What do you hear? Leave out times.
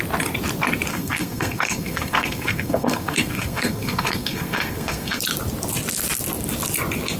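Close-miked chewing of a flaky matcha croissant pastry: many small, irregular crunches and crackles of the crisp layered crust.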